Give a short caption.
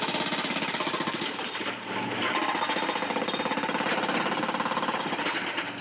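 Hydraulic rock breaker on a SANY crawler excavator hammering quarry stone: a fast, continuous rattle of chisel blows with a few brief breaks.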